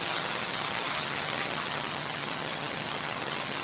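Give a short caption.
Steady rush of falling water, an even roar with no breaks.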